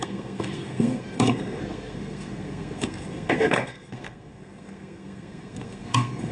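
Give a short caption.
Irregular metal clicks and clinks as small pliers grip and turn the force-adjustment on a pair of ratcheting crimping pliers, with knocks of the tools being handled against each other, setting the ratchet back to minimum force.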